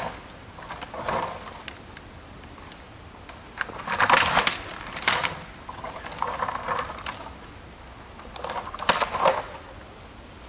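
Bull moose thrashing its antlers in a small spruce tree: about five bouts of branches cracking and needles rustling, the loudest around the middle.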